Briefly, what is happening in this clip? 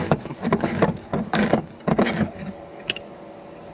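Handheld crank can opener being turned around the lid of a metal tin.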